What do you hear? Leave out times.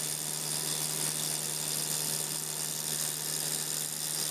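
Woodworking spindle moulder running steadily, its motor and spinning cutter block giving a constant machine hum with hiss.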